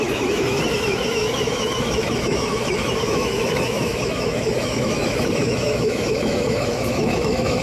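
Battery-powered KidTrax ride-on toy dump truck driving across grass, its electric drive motor and gearbox giving a steady whine.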